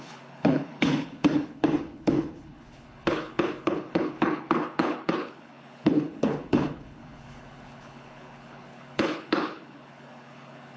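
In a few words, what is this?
hammer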